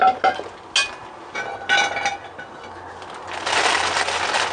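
A cast-iron Dutch oven and its wire bail handle clanking and clinking a few times as the pot is set down, with a short metallic ring. From about three and a half seconds in, a plastic bag of chopped vegetables crinkles steadily as it is handled.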